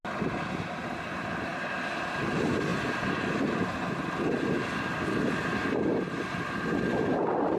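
Kubota DC-105X rice combine harvester running while it cuts the crop: a steady engine and machinery drone with a thin high whine over it, starting abruptly just after the beginning and growing a little louder near the end. Wind buffets the microphone in low gusts throughout.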